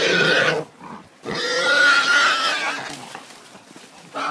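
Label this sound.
boar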